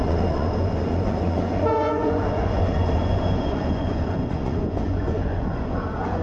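A pair of Indian Railways WDG4 diesel locomotives (EMD 710 two-stroke engines) rumbling past along the platform, with a short horn blast about one and a half seconds in. Then the passenger coaches roll by.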